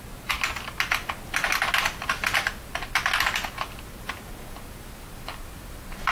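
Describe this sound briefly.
Typing on a computer keyboard.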